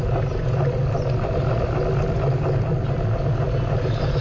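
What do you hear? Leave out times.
Onewheel electric board riding on city pavement: a faint hub-motor whine that drifts up and down in pitch with speed, over a steady loud low rumble of wind and road noise.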